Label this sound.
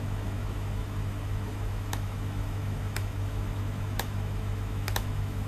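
computer mouse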